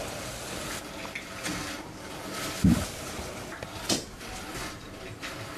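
Kittens moving about on a carpeted step and around plastic food bowls: a dull thump about halfway through, then a sharp click about a second later, over faint scuffling.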